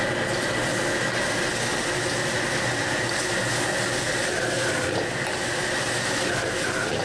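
Steady rush of a high-flame gas wok burner under a wok of onions, bean sprouts and chili paste sizzling as they are stir-fried with a metal ladle, with a few light ladle clicks against the wok.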